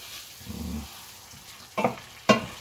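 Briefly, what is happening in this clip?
Wooden spoon knocking and scraping against a stainless steel pan while the cooked bok choy is scooped out.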